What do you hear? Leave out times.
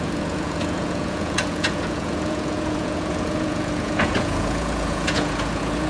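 JCB 3DX backhoe loader's diesel engine running steadily at one pitch while the backhoe arm digs, with a few short sharp knocks scattered through.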